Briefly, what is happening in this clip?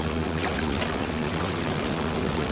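Small boat under way on a lake: a steady low motor hum with water washing along the hull. A few faint high chirps come and go.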